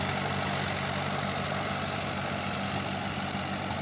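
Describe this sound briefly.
Vintage Ford N-series tractor's four-cylinder engine running steadily at low speed as the tractor moves off slowly, its level even throughout.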